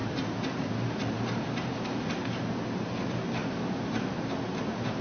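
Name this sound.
pen on paper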